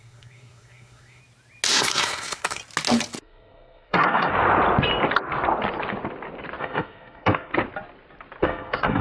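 A .22 LR rifle fires a hollow-point round into a cow leg bone, which breaks apart and throws fragments back. Loud sudden sounds come about one and a half seconds in and again about four seconds in, followed by scattered sharp knocks.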